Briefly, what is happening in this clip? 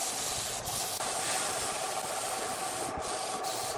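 Sandpaper hissing against a wooden vase spinning on a wood lathe, with the lathe's electric motor humming steadily underneath. The hiss wavers in loudness and briefly drops out a number of times.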